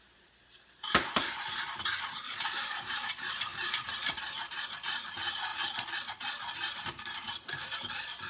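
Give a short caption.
A wire balloon whisk beating rapidly in a metal saucepan, scraping and clinking against the pan as it stirs sugar and matcha powder into simmering water to make syrup.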